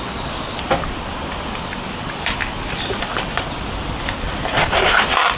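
Metal clinks and scrapes of a wheel wrench being fitted onto a car's wheel nuts to loosen them: a few scattered sharp clicks, then a louder cluster of clinks near the end.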